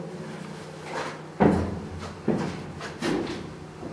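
Three clunks with a ringing echo, about a second apart, the first the loudest, in a hard-walled underground chamber. A steady low hum from a running generator sits underneath.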